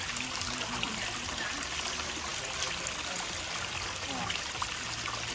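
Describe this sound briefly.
Steady trickle and splash of water running into a backyard garden pond.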